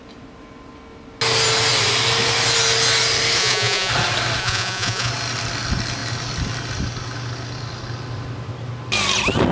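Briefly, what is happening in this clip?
MIG welding and angle grinding on thin steel plate, in several separate stretches of loud, hissing tool noise over a steady hum. Short pauses between them hold a few sharp metal knocks.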